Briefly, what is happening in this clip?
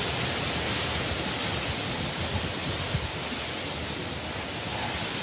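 Hurricane wind and driving rain: a steady, even rushing hiss that does not let up.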